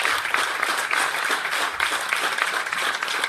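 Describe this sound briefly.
A congregation applauding: many hands clapping at once in a dense, steady patter.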